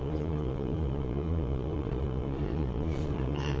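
A steady low hum and rumble, with a couple of faint brief sounds near the end.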